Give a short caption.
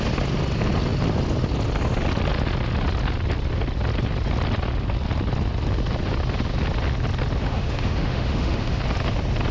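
Motorcycle engine running at a steady cruise under heavy wind noise on the microphone.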